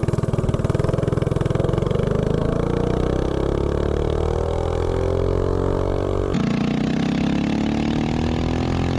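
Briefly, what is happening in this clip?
Minibike's Duromax 208cc single-cylinder engine at full throttle on a top-speed run, running a Mikuni VM22 carburetor with a 120 main jet and about 8 degrees of advanced timing. Its pitch climbs as the bike gathers speed.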